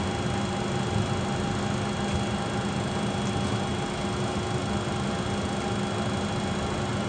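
Steady cabin drone of a Bombardier Challenger business jet heard from inside the cockpit while it taxis, with a constant thin high whine over the engine and fan noise.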